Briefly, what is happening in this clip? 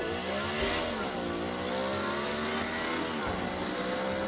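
BMW Z4's engine accelerating through the gears.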